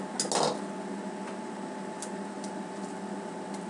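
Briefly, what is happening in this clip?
Jumbo trading-card pack being slit open with a knife and its wrapper pulled apart.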